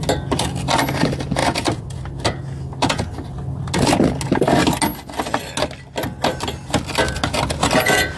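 Metal hand tools clinking and knocking irregularly against a rusted suspension bolt and the car's subframe as a tool is worked onto the bolt, with a few brief metallic tings.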